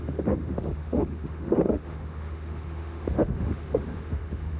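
Wind buffeting the phone's microphone in irregular gusts over the steady low drone of a squid-fishing boat's engine running at speed.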